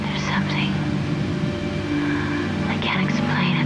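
Whispered voice in two short stretches, about half a second in and again near the end, over a low, steady drone.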